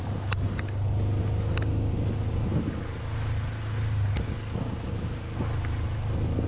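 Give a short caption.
UTV engine running steadily while driving along a rough dirt track, its pitch shifting a little with the throttle, with wind buffeting the microphone and a few sharp ticks.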